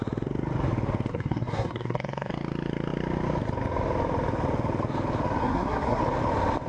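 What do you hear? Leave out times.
Single-cylinder dual-sport motorcycle engine running under way, heard from on the bike itself, with the clatter of a rough dirt track.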